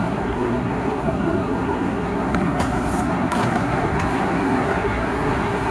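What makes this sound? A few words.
car engine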